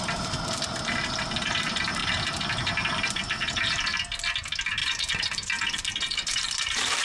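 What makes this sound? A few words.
frying fat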